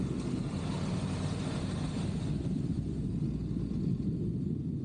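Honda NC750X motorcycle's parallel-twin engine running, with a hiss over it that thins about halfway through.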